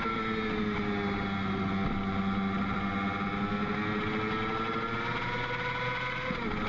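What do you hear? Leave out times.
Motorcycle engine running at road speed. Its pitch sags and climbs through the bends.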